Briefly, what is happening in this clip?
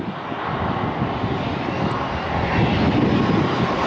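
Boeing 787-10 Dreamliner's twin turbofan engines at approach power as the airliner descends on final approach with its gear down: jet noise that builds.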